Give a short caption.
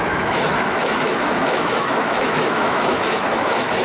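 Kintetsu limited express electric train passing through the station at speed without stopping.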